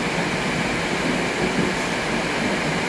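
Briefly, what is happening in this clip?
81-765 "Moskva" metro train running, heard from inside the car: a steady rolling noise of the train in motion, with no breaks.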